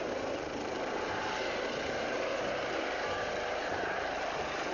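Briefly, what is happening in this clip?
Eurocopter EC135 air ambulance helicopter flying low.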